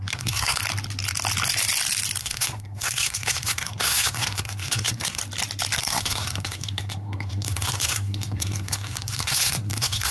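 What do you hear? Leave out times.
Clicks and taps from a cardboard snack box being handled and opened.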